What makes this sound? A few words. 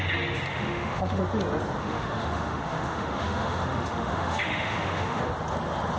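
voices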